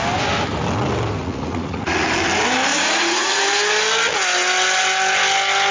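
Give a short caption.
Chevrolet Corvette V8 engines revving at the line and launching in drag runs, the engine pitch climbing in steps through the gears as each car pulls away. The sound changes abruptly several times between runs.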